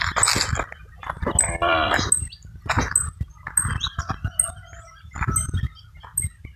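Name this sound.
animal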